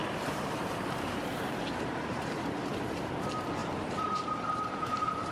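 A Helsinki tram approaching over steady street noise. About three seconds in, a steady high-pitched whine sets in and grows stronger, then holds.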